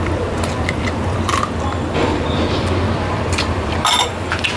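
Eating sounds from someone biting and chewing a chicken wing held in the fingers, with a few short sharp clinks, the loudest about four seconds in. A steady low hum runs underneath.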